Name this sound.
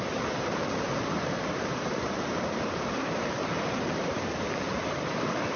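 river rapids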